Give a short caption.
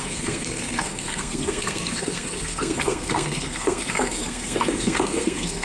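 Tap water running steadily into a ceramic washbasin while a dog drinks from the stream, with irregular small wet clicks from its lapping.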